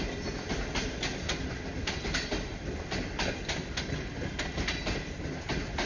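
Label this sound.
passing train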